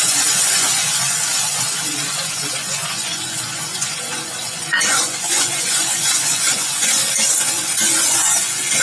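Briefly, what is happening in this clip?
Mustard paste, chopped onion and green chillies sizzling in mustard oil in a kadai as a spatula stirs them.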